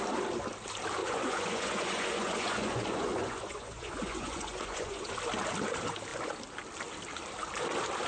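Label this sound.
sea waves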